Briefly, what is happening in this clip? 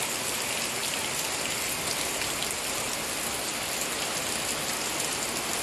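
Heavy rain falling steadily on concrete pavement: a dense, even hiss with occasional faint drip ticks.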